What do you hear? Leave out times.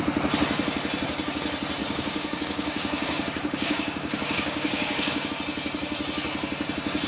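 Engine-driven homemade table circular saw running steadily while ripping coconut-palm wood into boards.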